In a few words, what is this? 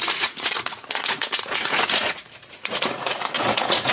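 foil packet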